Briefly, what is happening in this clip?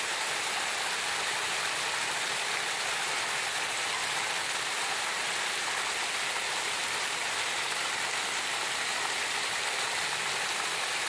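Heavy rain pouring steadily, a dense, even hiss of rainfall on trees and ground.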